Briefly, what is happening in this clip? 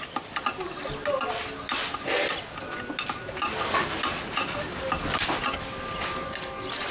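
Hand tool working the exhaust manifold nuts on an Isuzu 4JB1 diesel cylinder head.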